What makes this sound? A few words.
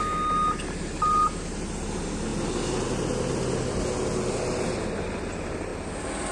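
heavy machinery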